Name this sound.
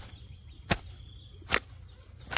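impacts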